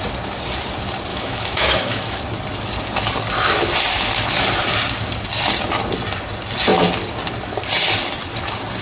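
Sauce boiling in a stainless steel pan, stirred with a spoon that scrapes and swishes through it in several strokes over the second half. A sharp click about one and a half seconds in.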